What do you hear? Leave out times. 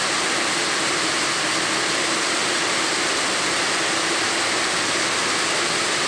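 Heavy rain falling on a metal canopy roof and wet pavement: a loud, steady, even hiss that does not let up.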